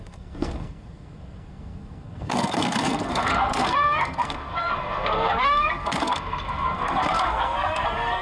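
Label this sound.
rodent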